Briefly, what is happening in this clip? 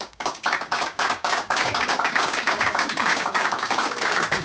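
Audience applause.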